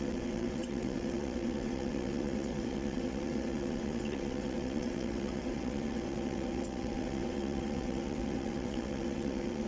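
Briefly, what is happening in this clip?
Close-up eating sounds of a ripe mango being bitten and sucked off its skin: soft wet squishing with a few sharp lip smacks and clicks.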